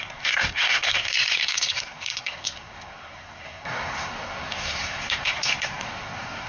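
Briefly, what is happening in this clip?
Plastic piping bag crinkling and rustling as it is handled and the frosting inside is pushed down with a plastic ruler, with scrapes and sharp clicks.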